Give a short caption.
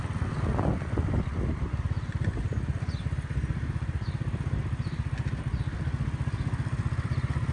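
Steady low rumble of the engine of the vehicle the recording is made from, driving along a street.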